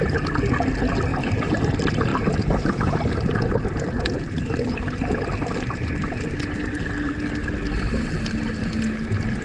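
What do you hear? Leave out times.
Underwater ambience: a steady muffled rush of water with a low hum and scattered faint clicks.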